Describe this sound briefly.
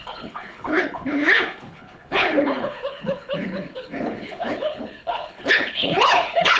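Plush laughing dog toy barking and laughing in rapid runs of short calls.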